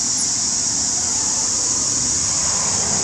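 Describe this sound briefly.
A steady, high-pitched drone of forest insects, the loudest sound throughout.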